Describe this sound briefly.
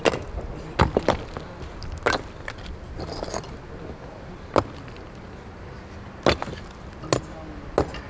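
A hammer striking basalt stone to dress it for a dry stone wall. After a few scattered knocks.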